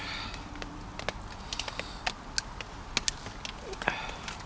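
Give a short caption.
Small scattered clicks and rustles of hands twisting the screw cap off a miniature whisky bottle.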